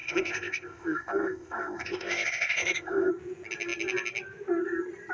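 A chorus of frogs calling at night. A low croak pulses over and over, short falling chirps come in between, and a high, fast rattling trill about a second long starts up three times.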